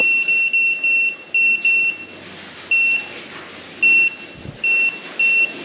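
A handheld portable sonar fish finder's fish alarm beeping, signalling fish detected below the sonar float. About six short high-pitched beeps come in quick succession, then four more at uneven gaps.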